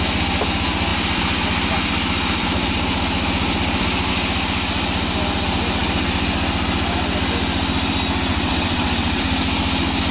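Vertical band sawmill running steadily as its blade rips lengthwise through a small teak log, over a fast, even low throb from the machine's drive.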